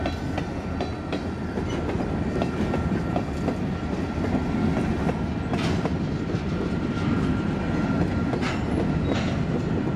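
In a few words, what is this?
freight train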